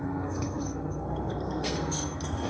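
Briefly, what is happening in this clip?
Close-up eating sounds: a fork clicking against a plate, with wet chewing and mouth clicks.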